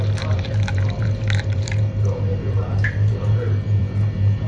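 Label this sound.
pouring liquid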